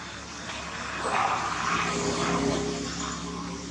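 A distant engine drone that swells and fades, loudest about halfway through, over a steady low hum.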